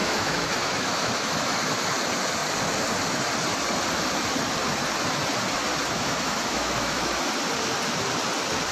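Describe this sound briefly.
Rocky mountain stream rushing over boulders in shallow rapids: a steady, even rush of water.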